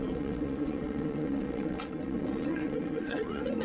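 Indistinct voices over a steady mechanical hum, with one sharp click about two seconds in.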